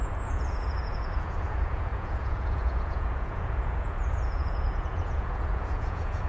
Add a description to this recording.
Berlin Karow, suburb, nature reserve Karower Teiche, forest ambience dominated by nearby Autobahn A10 drone, (Sony PCM D50, DPA4060)